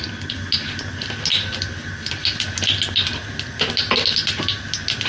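Ghee heating in a hot nonstick pan, crackling with irregular small pops and spits. A single dull knock sounds about three and a half seconds in.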